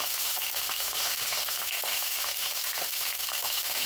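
Ripe plantain slices shallow-frying in hot oil in a pan: a steady sizzle peppered with many small crackling pops.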